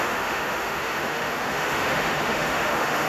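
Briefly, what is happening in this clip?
Sea surf breaking on a sandy beach among rocks.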